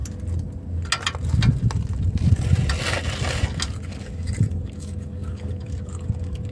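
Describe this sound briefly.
Handbrake cable end and its retaining clip being worked by hand into a metal bracket under a Mitsubishi L300, giving irregular small metallic clicks and clinks. A faint steady hum runs underneath.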